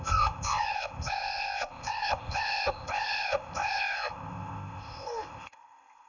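A puppy whining: a run of about eight high, pitched cries, each under half a second and dropping in pitch at the end, then one last faint cry. The sound cuts off about five and a half seconds in.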